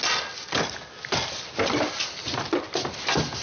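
About ten irregular knocks and light thuds of things being handled and set down on hard surfaces during a clean-up.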